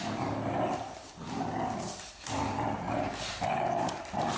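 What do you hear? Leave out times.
Great Danes, a grown dog and a puppy, growling in play while tugging at a rope toy.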